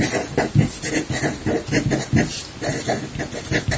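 Marker pen writing on paper: a run of faint, short scratching strokes.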